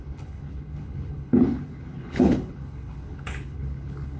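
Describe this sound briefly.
A person chewing a mouthful of rice and sambal with the mouth closed, soft wet mouth sounds throughout.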